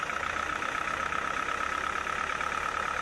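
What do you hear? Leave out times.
Band sawmill running steadily.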